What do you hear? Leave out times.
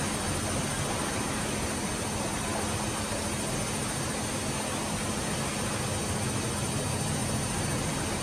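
Electrolux EWF85761 front-loading washing machine running, its drum turning with water and laundry inside: a steady motor whir with water noise over a low hum.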